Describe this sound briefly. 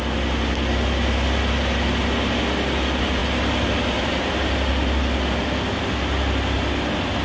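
A TransPennine Express Class 185 diesel multiple unit passing close by, its underfloor diesel engines rumbling.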